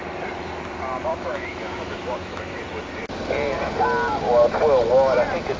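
Yaesu portable HF transceiver's speaker giving band hiss and faint, narrow-sounding single-sideband voices, with a steady tone through the first half.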